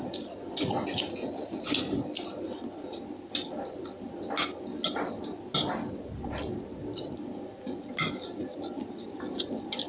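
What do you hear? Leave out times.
Crunchy chewing and biting of a fried white kerupuk cracker and fried rice, in irregular sharp crunches.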